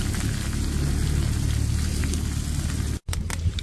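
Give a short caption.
Food sizzling in a frying pan over an open campfire.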